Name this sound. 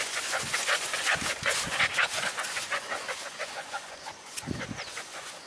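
dog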